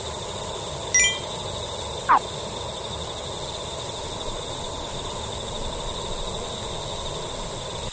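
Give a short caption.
Dusk lakeside ambience: a steady insect chorus of even, high trilling tones.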